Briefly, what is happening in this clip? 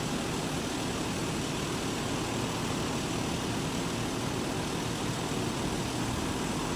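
A car engine idling steadily, a low hum under an even hiss.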